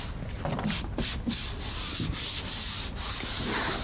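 A hand rubbing and pressing across the paper face of a plasterboard sheet to bed it onto glue on the studs: several brushing swishes with a few light knocks.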